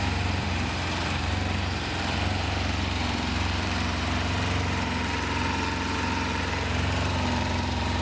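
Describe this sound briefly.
1987 Kawasaki Concours ZG1000's inline four-cylinder engine idling steadily, with no revving.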